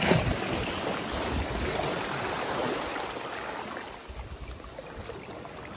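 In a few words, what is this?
water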